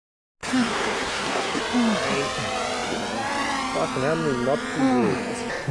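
A man's wordless groans and moans, several of them, sliding and wavering in pitch, from a runner spent after a hard 200 m rep, over steady background noise. The sound cuts in suddenly about half a second in.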